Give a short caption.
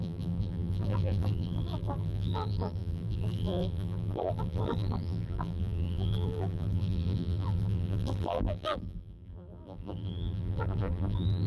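Free-range chickens and roosters clucking as they forage.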